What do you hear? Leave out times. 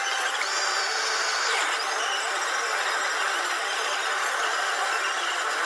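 Propane forge burner running with a steady hiss while a piece of steel heats in the forge.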